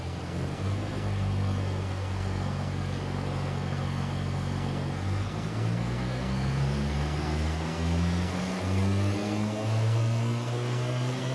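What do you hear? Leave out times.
VW Lupo's transplanted 1.8T 20-valve turbo four-cylinder (AUM) running on a rolling-road dyno: engine speed holds steady.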